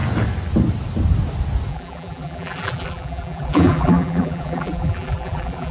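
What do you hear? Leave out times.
Knocks and bumps from a kayak and its paddle being handled and set down on the bank.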